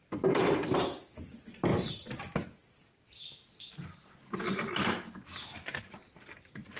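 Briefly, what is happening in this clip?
Metal bar clamps clanking and rattling as they are loosened and taken off a small glued-up plywood box, with knocks of wood and metal.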